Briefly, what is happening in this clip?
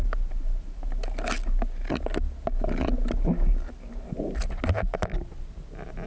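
Underwater clicks, knocks and scrapes as a speargun shaft and a speared mutton snapper are worked against the rock of a crevice, over a low rumble.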